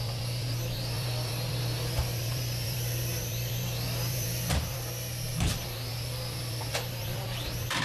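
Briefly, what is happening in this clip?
Small toy quadcopter drone flying, its tiny motors and propellers giving a high, wavering whine.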